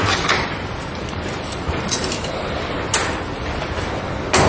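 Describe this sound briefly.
Light handling sounds from a hard-shell fillet knife carrying case as its contents are lifted out.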